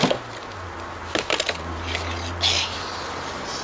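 Sharp wooden knocks as the timber wedges under a brick arch's wooden centring are knocked loose to strike the arch: a couple of knocks at the start, then a quick run of three or four about one and a half seconds in.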